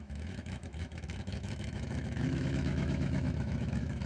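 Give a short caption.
Lifted Chevy pickup mud racer's engine running at low speed.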